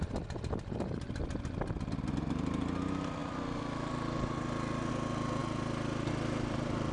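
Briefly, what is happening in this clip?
Honda inverter generator's small engine running just after a pull start.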